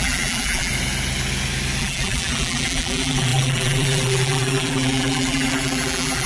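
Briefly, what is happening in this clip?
Pressure washer running steadily, its wand spraying a hissing jet of water onto brick.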